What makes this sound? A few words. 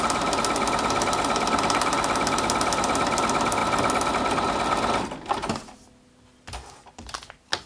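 sewing machine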